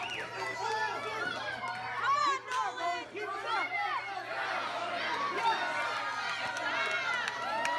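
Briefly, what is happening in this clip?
Spectators, adults and children, shouting encouragement and cheering over one another at a youth wrestling match.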